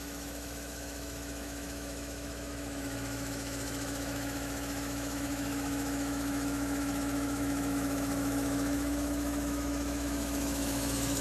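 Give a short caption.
Diesel engine of a telehandler running steadily.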